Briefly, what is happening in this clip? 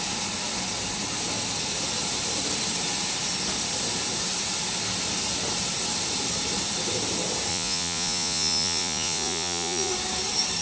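Heritage railway passenger carriage running steadily along the track, its wheels on the rails.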